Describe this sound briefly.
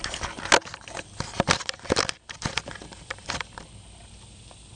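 Handling noise from a camera being carried and set down.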